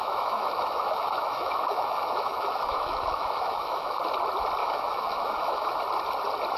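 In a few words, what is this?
river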